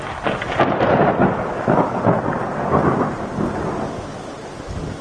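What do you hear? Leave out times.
Thunder over steady rain.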